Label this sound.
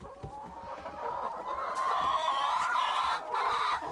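chicken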